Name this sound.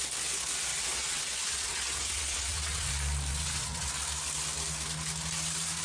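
aluminium foil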